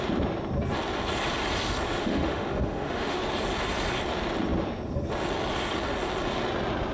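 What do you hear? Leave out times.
Small handheld gas torch lit with a lighter.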